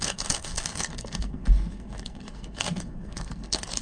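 Foil trading-card pack wrappers crinkling and rustling as a stack of packs is handled, in quick irregular bursts of crackle.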